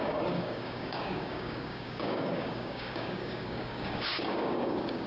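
Sharp slaps of hand strikes against a hand-held paper target, about five of them roughly a second apart, the loudest a little before the end.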